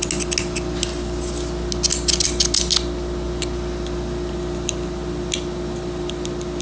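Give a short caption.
Small sharp clicks from an Everyman Grafton metal mechanical pencil being worked in the hand, its push-button mechanism clicking.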